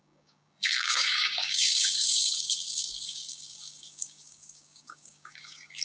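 A tofu cube dropped into hot oil in a miniature wok, sizzling loudly the moment it goes in about half a second in, then fading over several seconds to scattered crackles and pops as it deep-fries.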